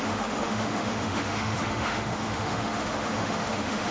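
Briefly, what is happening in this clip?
Building-site machinery running: a steady engine drone throughout, with a few faint knocks.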